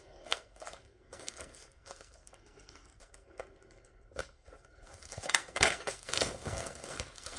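Plastic wrapping being pulled off and crumpled by hand: scattered crackles at first, then a louder run of crinkling from about five seconds in.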